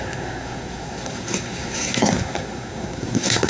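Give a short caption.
Handling noise as a handheld camera is moved around.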